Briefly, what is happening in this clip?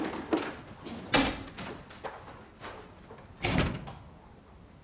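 A door being opened and closed. Light knocks come first.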